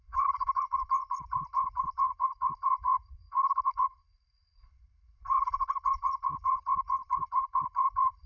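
Zebra dove (perkutut) cooing: two bouts of rapid repeated cooing notes, about four a second, each bout trailed by a short burst of a few more notes.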